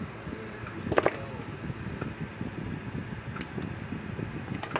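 Steady hum of a fan running, with a few light clicks and taps from small wire terminals and pliers being handled, the loudest about a second in.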